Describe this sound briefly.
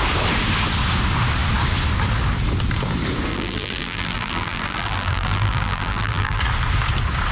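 Wind buffeting the microphone during a downhill ski run, over the hiss and scrape of skis sliding on slushy snow.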